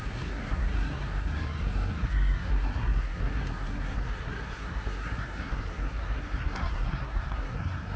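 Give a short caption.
Steady road traffic noise.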